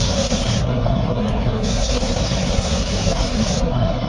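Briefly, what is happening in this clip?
Air spray gun hissing as automotive paint is sprayed, stopping briefly several times as the trigger is released and picking up again, over a steady low hum.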